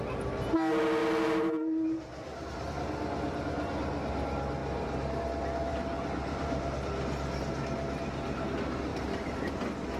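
Diesel locomotive horn sounding one chord for about a second, then the DBR-class diesel-electric locomotive's engine running with a steady low hum as it and its carriages roll past.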